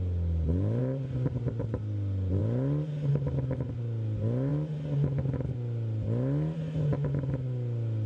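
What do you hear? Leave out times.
2020 BMW Z4 (G29) two-litre four-cylinder engine revved repeatedly with the car standing still.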